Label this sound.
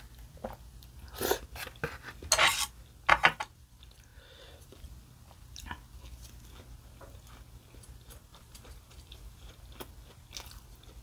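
eating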